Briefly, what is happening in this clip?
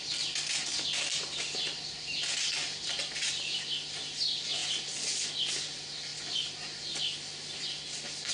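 Scissors snipping through glossy magazine paper, with the paper crackling and rustling as it is turned in the hand; many irregular crisp snips and crackles.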